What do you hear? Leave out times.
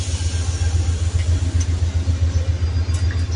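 Amtrak Superliner bilevel passenger cars rolling slowly past, a steady low rumble.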